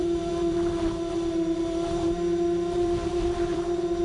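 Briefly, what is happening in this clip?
Quanum Trifecta mini tricopter's motors and propellers running with a steady whine at near-constant throttle, the pitch wavering only slightly, heard from the GoPro mounted on board.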